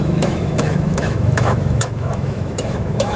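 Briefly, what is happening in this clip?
Metal spatula clinking and scraping against a large steel pan as Maggi noodles are stirred and turned, with repeated sharp clinks. Steady low rumble of road traffic underneath.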